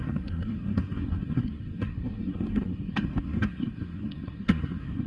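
Distant fireworks going off: a scatter of sharp pops and bangs, the loudest near the end, over a steady low rumble.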